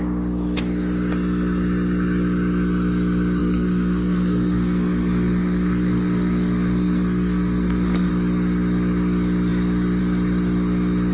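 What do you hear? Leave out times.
Aquarium air pump driving a sponge filter.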